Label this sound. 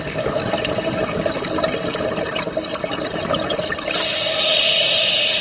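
scuba regulator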